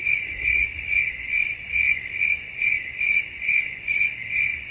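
Crickets chirping in an even, steady rhythm of about two and a half short high-pitched chirps a second, over a faint low rumble.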